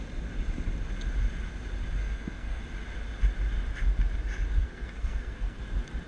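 Wind buffeting an action camera's microphone while snowboarding, with a steady hiss of the board sliding over packed snow.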